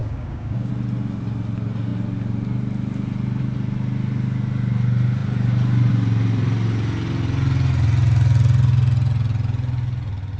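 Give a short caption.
ATV (four-wheeler) engine running.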